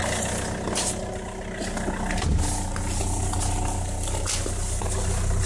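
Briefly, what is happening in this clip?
Opel Y20DTH 2.0 turbo-diesel with over 300,000 km idling steadily just after a cold winter start.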